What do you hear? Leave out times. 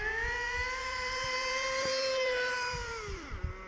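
Motor of a toy-grade RC drift car whining as the throttle is worked, its pitch climbing and falling again and again as the car speeds up and slows down.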